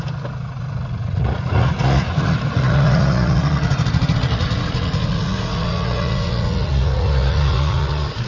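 Small quad ATV engine revving up as the machine pulls away, then running steadily under throttle, its note dropping away near the end as it moves off.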